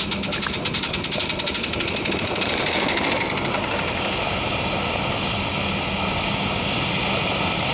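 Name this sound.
steam locomotive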